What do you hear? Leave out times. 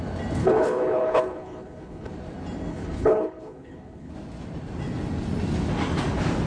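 Diesel freight locomotive's air horn sounding a chord of several notes.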